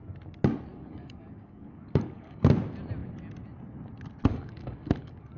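Aerial firework shells bursting: about six loud, sharp bangs at uneven intervals, each trailing off in an echo, with smaller pops in between.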